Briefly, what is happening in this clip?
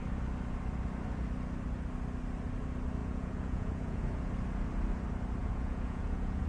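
Steady background drone of road traffic with a constant low hum.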